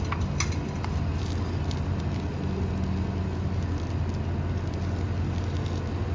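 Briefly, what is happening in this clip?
Power wheelchair turning around on cracked asphalt: a crackling rustle of the tyres and drive over the gritty surface with a couple of light clicks, over a steady low hum.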